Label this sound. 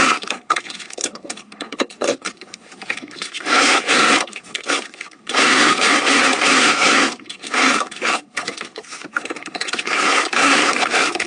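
sewing machine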